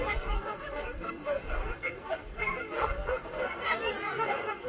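Many harnessed sled dogs yipping, barking and howling all at once, a dense, loud chorus of overlapping calls: the excited noise of teams waiting to be let go on a run.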